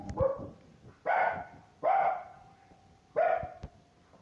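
A dog barking in single barks about once a second: a weaker bark near the start, then three louder ones, each trailing off.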